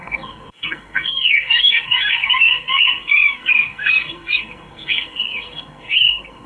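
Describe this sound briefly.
Birds chirping.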